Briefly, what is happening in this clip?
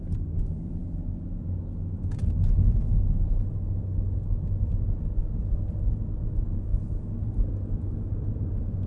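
Engine and road noise inside a moving car's cabin.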